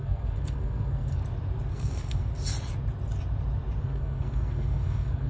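Low, steady rumble of an idling vehicle engine heard from inside the cab, with a brief hiss about two and a half seconds in.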